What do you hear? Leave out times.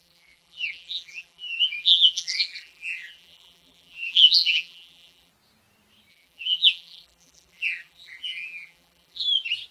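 Small birds chirping and twittering.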